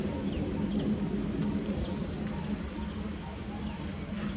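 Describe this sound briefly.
Steady, high-pitched insect chorus buzzing without a break.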